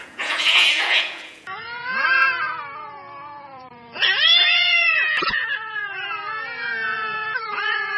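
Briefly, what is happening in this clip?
Cats fighting: long, wavering caterwauling yowls that rise and fall in pitch, one after another.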